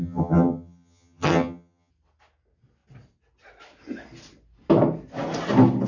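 A wooden mallet strikes the maple slab once, sharply, about a second in. Near the end, a hand plane is pushed along the rough maple board with a long scraping cut.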